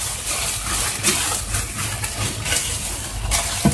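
Spatula stirring prawns and vegetables in a thick sauce in a nonstick wok: repeated short scraping, wet strokes over a faint hiss from the hot pan.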